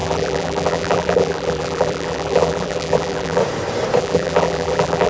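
Dry-erase marker writing on a whiteboard: a faint series of short strokes at an uneven pace.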